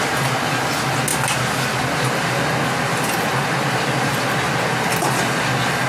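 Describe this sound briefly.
Metal spoon clinking against a stainless steel mixing bowl, a few scattered sharp clinks, as sauced fried chicken is tossed and spooned out. Under it the steady hum of kitchen ventilation.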